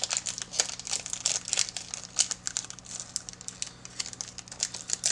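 Foil wrapper of a Yu-Gi-Oh booster pack crinkling as it is handled and opened: a continuous run of irregular crackles.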